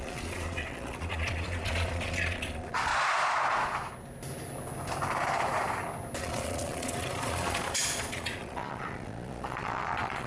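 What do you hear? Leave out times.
Snack-factory production machinery running with a steady hum.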